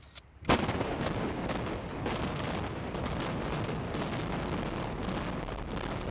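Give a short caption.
Building implosion: a few small pops.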